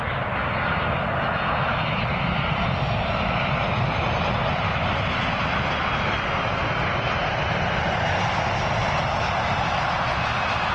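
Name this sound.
jet airliner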